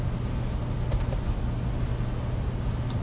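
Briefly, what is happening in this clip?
Steady low electrical hum and hiss from the recording chain, with a few faint short clicks.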